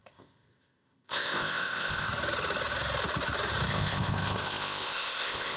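Cordless reciprocating saw starting up about a second in and cutting steadily through a metal drain pipe.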